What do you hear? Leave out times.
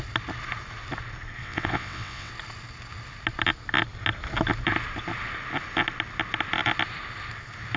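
Skis sliding downhill on groomed snow: a hissing scrape that swells and fades with the turns, broken by many sharp clicks and knocks.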